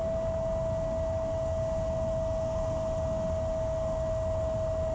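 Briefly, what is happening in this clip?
Electric ducted fan of an FMS Futura 80mm 6S RC jet, heard from a camera on board.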